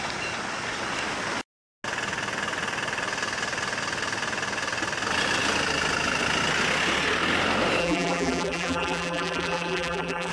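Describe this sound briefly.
Rail depot sound of parked electric trains.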